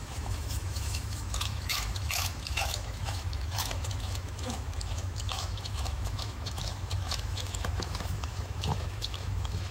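A goat chewing corn chips, with crisp, irregular crunches and smacking of the lips, the crunching thickest about one and a half to two and a half seconds in.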